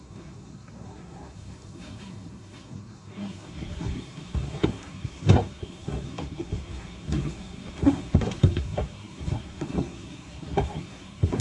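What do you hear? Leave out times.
Old Samsung front-loading washing machine slowly turning its drum with two pairs of sneakers inside while water runs in to fill it, over a steady low hum.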